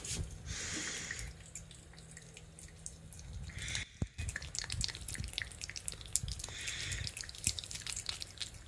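Cat licking a lickable liquid treat from a squeeze pouch: fast, wet tongue clicks and smacks, faint, with a few soft breathy sniffs in between.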